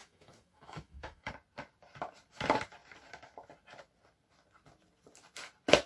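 Plastic DVD box set being handled: scattered soft clicks and rustles as the disc trays are turned, with one sharper click about five and a half seconds in.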